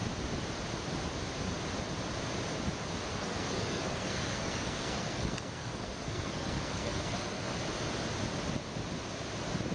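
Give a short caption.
Wide waterfall in full flood, heavy brown river water crashing over a rock ledge into a churning pool: a loud, steady rush of falling water.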